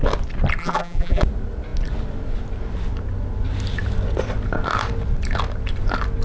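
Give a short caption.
Close-miked chewing of spicy braised seafood with crisp bean sprouts: an irregular run of sharp crunches and wet mouth sounds.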